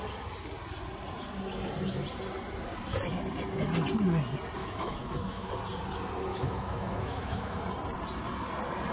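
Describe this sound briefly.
A steady high-pitched insect trill.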